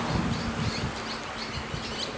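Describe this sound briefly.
Wind buffeting the microphone.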